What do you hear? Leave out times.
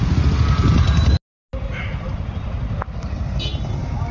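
A group of motorcycles running together with a steady low engine rumble.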